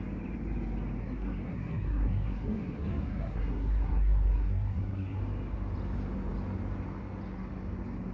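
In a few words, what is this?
vehicle engine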